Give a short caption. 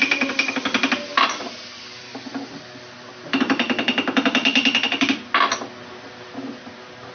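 Cordless impact driver driving screws through pine seat slats into the chair's log frame.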